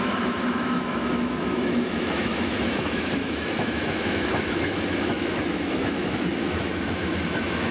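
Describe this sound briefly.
Class 203 diesel-hydraulic locomotive passing close by.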